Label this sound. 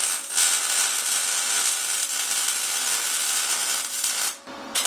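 welder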